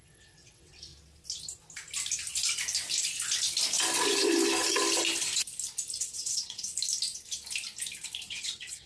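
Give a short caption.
Tap water running through a hose into a plastic bucket.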